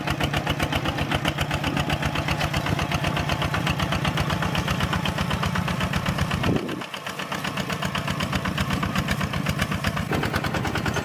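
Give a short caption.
Kubota NC Plus X walking tractor's single-cylinder diesel engine running under load while pulling a plough through dry soil, with a fast, even thudding beat. The sound jumps abruptly a few times, as at edit cuts.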